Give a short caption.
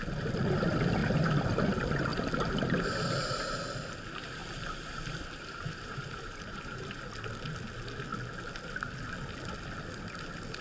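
Muffled underwater ambience heard through a camera's underwater housing.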